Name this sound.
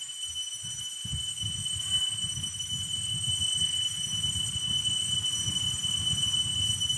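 bell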